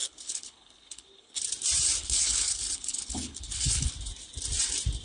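A roast lamb leg being pushed off a rotisserie spit with a knife onto aluminium foil: irregular scraping and rustling, starting about two seconds in.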